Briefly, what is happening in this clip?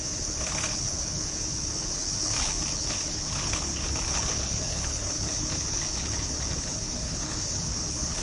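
A steady, high-pitched chorus of insects in the summer grass, under a low rumble of wind on the microphone.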